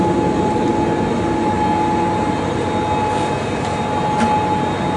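Steady whooshing hum of the International Space Station's cabin ventilation fans and equipment, with a constant mid-pitched tone running through it.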